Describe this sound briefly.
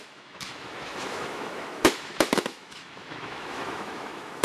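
Professional fireworks display.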